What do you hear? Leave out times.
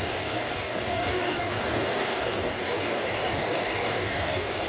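Mixed freight train's cars rolling steadily past, their steel wheels running on the rails.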